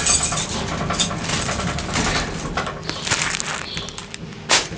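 Rustling and handling noise from things being carried and moved, with a sharp click a little over a second in and another near the end.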